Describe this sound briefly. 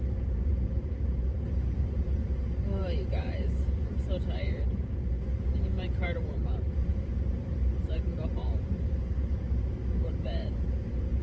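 Steady low rumble inside a stationary car's cabin, typical of the car running while parked, with a few brief faint voice-like sounds scattered through it.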